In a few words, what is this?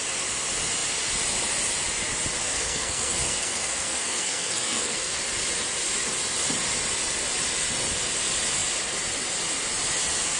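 steam locomotive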